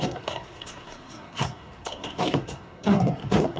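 Crushed ice, finely ground like snow, shifting and scraping inside a plastic blender pitcher as it is tilted and handled, in a scattered series of short scrapes and knocks.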